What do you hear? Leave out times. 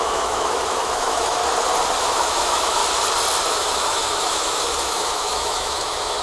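O scale model diesel locomotive running on its track pulling a string of freight cars: steady rolling rumble and clatter of wheels on rail, with a steady high tone over it and the locomotive's onboard diesel engine sound.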